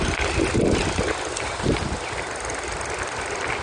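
Low outdoor rumble on a moving phone's microphone, with a few knocks about one and two seconds in.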